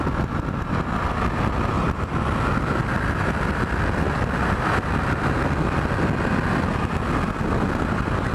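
Honda CB500F's parallel-twin engine pulling hard under full throttle at highway speed, with heavy wind noise on the microphone, steady throughout.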